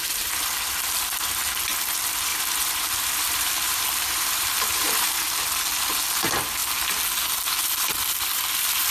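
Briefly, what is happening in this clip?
Diced chicken breast sizzling in coconut oil in a nonstick frying pan, a steady frying hiss. A wooden spatula stirs the pieces, knocking against the pan now and then with sharp clicks.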